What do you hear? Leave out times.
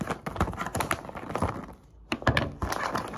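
A plastic zip pouch rustling and crinkling as small items are handled, with light clicks and knocks of objects set down on a table. It comes in several bursts with quieter pauses between.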